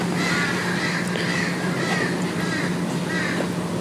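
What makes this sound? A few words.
animal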